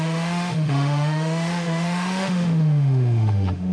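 Modified off-road 4x4's engine revving hard as it climbs a steep loose-dirt slope with its wheels spinning in the soil. The revs are held high for about three seconds, then drop, pick up briefly and drop again near the end.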